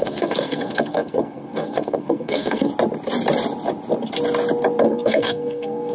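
Spatula scraping and tapping in a nonstick skillet as potatoes, corn and peppers are stirred together: an irregular run of light clicks and scrapes. A faint steady hum comes in about four and a half seconds in.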